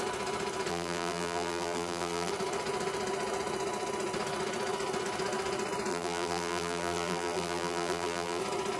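CNY E900 computerized embroidery machine stitching a test design, the needle running at a steady fast rate with a constant hum.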